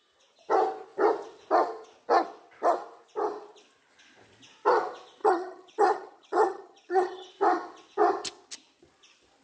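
A dog barking in steady runs of about two barks a second: six barks, a pause of about a second and a half, then seven more.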